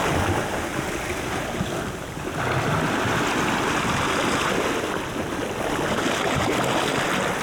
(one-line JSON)
{"title": "St.Peter's Pool, Delimara, Marsaxlokk, Malta - waves", "date": "2017-04-05 13:15:00", "description": "light waves at St.Peter's Pool, Delimara, Malta\n(SD702, AT BP4025)", "latitude": "35.83", "longitude": "14.56", "timezone": "Europe/Malta"}